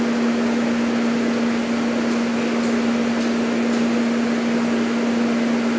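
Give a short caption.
Electric sewing machine running at a steady speed while stitching a seam, giving one even, unbroken hum.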